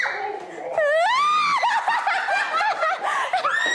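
Several young women shrieking and screaming in fright, long high-pitched wavering cries mixed with nervous laughter.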